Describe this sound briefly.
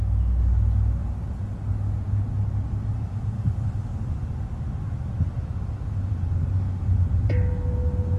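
Low, steady rumble of distant road traffic.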